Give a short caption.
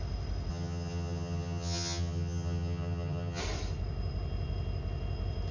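EMD SD70M diesel-electric locomotive's two-stroke V16 engine running with a steady, loud low rumble.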